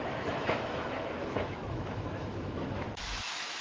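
Narrow-gauge steam locomotive standing with a steady hiss of steam and a low rumble, broken by a few sharp metallic clicks. A little after three seconds in, the sound cuts abruptly to a quieter, thinner hiss.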